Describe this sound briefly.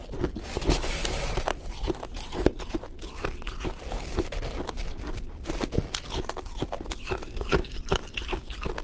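Close-miked crunching and chewing of crumbly, frosty ice, with a metal spoon scraping and scooping through the powdery frozen mass in a glass dish several times.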